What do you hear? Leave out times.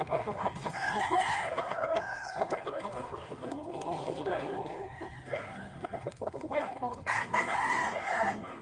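Gamefowl chickens clucking and calling over one another.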